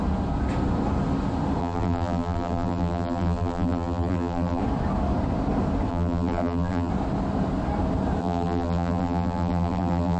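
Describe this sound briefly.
Running noise inside a motor car of an Odakyu 3000 series electric train (Mitsubishi IGBT-VVVF control, six-pole induction motors) at speed between stations: a steady rumble of wheels on rail with an unchanging hum and a few light clicks.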